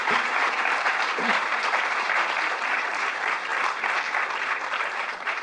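Audience applauding, steady dense clapping from many hands.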